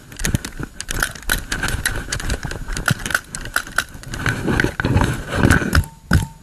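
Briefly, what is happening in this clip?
Movement noise from a paintball player and gear on straw-covered ground: rustling, scuffing and clattering with many sharp knocks.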